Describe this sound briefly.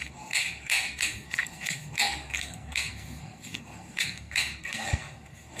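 Knife chopping roasted, peeled brinjal on a stainless steel plate.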